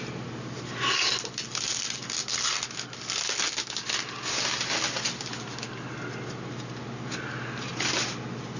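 A foil baseball card pack wrapper crinkling and tearing as it is opened by hand, in a run of bursts between about one and five seconds in, with a brief rustle near the end.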